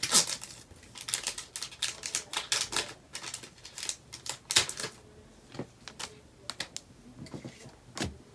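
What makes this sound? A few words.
trading cards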